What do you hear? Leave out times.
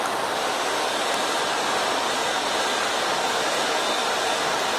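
Steady rushing noise of blown air, like a ventilation or heater blower, with no pitch and no rhythm.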